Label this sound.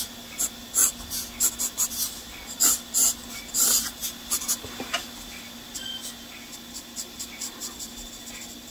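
pencil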